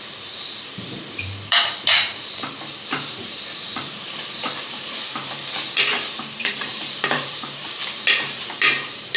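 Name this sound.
stirring spoon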